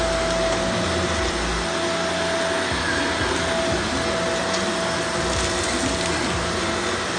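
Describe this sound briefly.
Shark upright vacuum cleaner running while pushed back and forth over carpet: a steady motor whine over the rush of suction.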